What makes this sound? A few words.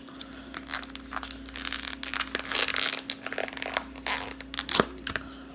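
plastic packaging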